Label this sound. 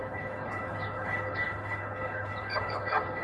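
crossing bell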